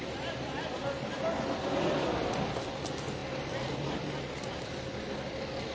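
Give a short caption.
Diesel engine of a fire-fighting water tanker truck running steadily, a continuous low drone with a faint steady whine over it. Voices come and go in the background.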